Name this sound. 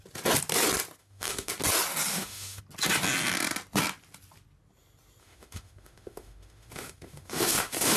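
packing tape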